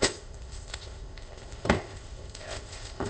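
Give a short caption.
Scissors cutting and scraping along the packing tape of a cardboard box, with scattered clicks and taps of the blades and hands on the box.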